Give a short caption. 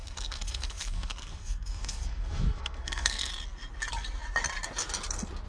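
Metal aerosol spray-paint cans clinking and rattling in a string of short, sharp clicks, over a constant low rumble of wind on the microphone.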